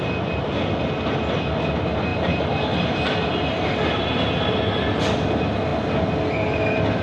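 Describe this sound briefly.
Diesel locomotive running along the tracks: a steady engine hum over the noise of wheels rolling on rail.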